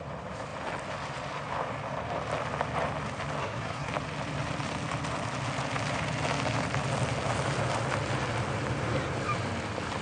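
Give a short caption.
2005 Ford F250 4x4 pickup running as it drives up and pulls in close.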